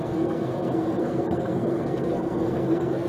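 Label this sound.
car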